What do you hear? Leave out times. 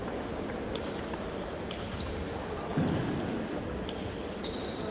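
Table tennis balls clicking off paddles and bouncing on tables in a rally, with sharp irregular ticks in a reverberant hall.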